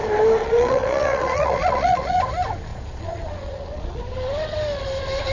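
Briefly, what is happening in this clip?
RC boat's 4000 kV brushless electric motor running out on the water, its whine rising and falling in pitch with the throttle.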